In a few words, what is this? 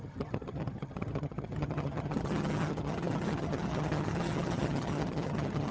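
wind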